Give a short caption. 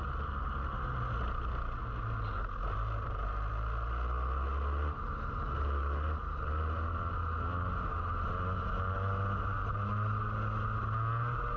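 Onboard sound of a Rotax Max 125cc two-stroke kart engine at racing speed, its pitch rising on the throttle and dropping off into corners over and over.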